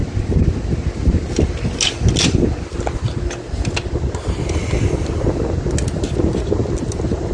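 Handling noise at a workbench as test leads and the radio's chassis are moved about: a steady low rumble with a few sharp clicks, two of them close together a little over one and a half seconds in. The radio itself makes no sound because it is dead.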